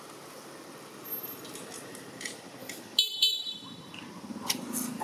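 Two quick toots of a vehicle horn about three seconds in, with the low hum of an engine building near the end.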